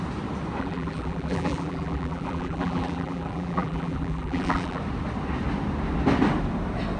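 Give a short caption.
Nankai electric train running along the track, heard from inside at the front of the car.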